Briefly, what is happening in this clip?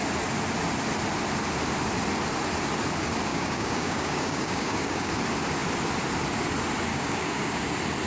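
Waterfall and rapids: a steady rush of white water pouring over rock ledges.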